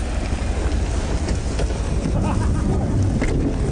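Wind buffeting the microphone: a steady, uneven low rumble, with a few faint knocks from handling.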